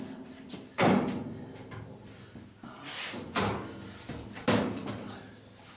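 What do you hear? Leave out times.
Wooden table boards being hooked onto the steel brackets of a grill hut's central fire pit.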